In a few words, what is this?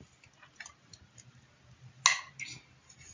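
spoon and pot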